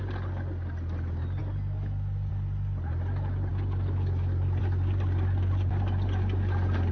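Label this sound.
bulldozer engine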